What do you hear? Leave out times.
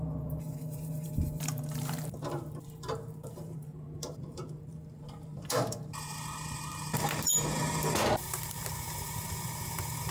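Small electric rotisserie motor humming steadily.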